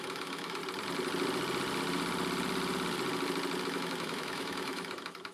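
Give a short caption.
Vintage Singer electric sewing machine running under knee-lever control.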